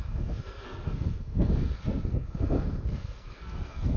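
Wind buffeting the microphone, a loud irregular low rumble that swells and drops in gusts.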